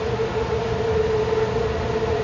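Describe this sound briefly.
AirTrain JFK people-mover car heard from inside while running along its guideway: a steady high propulsion whine over a constant low rumble.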